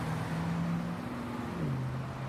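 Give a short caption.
Classic cars driving past one after another with their engines and exhausts running.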